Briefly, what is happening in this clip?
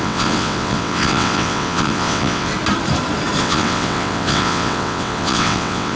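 Shrink sleeve labeling machine running, with aerosol cans on its conveyor.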